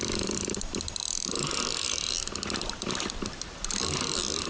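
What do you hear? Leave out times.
Fishing reel being wound in against a hooked fish snagged in weed.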